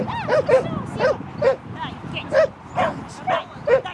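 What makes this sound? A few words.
dog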